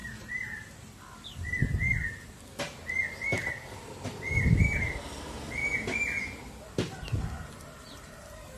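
A bird repeats a short doubled chirp about every second and a half, five times, stopping about six seconds in. Under it are low thuds and a few clicks, the loudest sounds, likely from hands handling close to the microphone.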